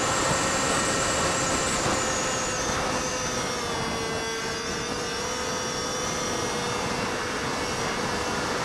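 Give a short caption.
HobbyZone Delta Ray RC plane's electric motor and pusher propeller running in flight, recorded from the plane's own onboard camera: a steady drone with a high whine, its pitch wavering a little, over wind rushing past the airframe.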